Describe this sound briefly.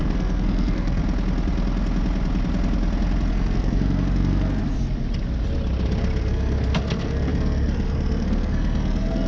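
Loader tractor's engine running steadily as the tractor drives, easing briefly a few times.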